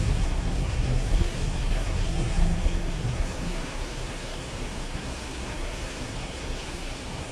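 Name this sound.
car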